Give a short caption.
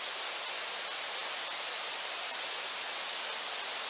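Steady rush of the Brooks River's fast water at the falls, an even hiss that never changes.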